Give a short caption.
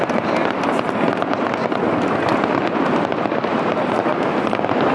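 Aerial fireworks shells bursting in a dense, continuous barrage, many bangs and crackles overlapping with no pause between them.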